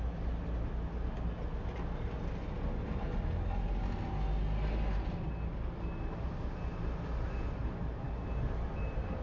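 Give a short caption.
Heavy diesel construction equipment running steadily with a low rumble.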